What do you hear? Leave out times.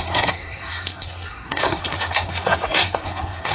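Hands handling small hard objects.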